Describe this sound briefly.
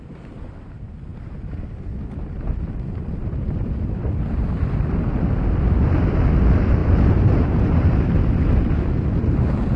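Wind rushing over a 360° camera's microphone as a skier runs downhill, with the hiss of skis on packed snow.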